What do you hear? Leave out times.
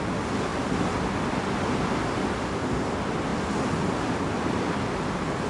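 Bow wave of a large ship rushing and splashing steadily as the hull cuts through the sea.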